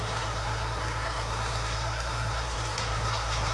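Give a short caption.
John Deere 6400 tractor's four-cylinder diesel engine running steadily while it drives an Alpego rotary harrow through the soil, growing louder as the tractor comes closer.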